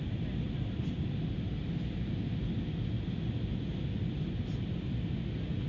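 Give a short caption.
Steady airliner cabin noise during descent: jet engines and rushing airflow heard from inside the passenger cabin. The sound is an even, unchanging noise, mostly low in pitch.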